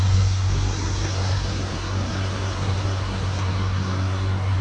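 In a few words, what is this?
traffic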